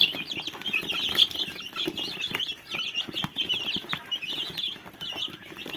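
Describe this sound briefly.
A brood of young chicks peeping constantly in a dense chorus while they feed, with scattered light pecking taps at the feed dish.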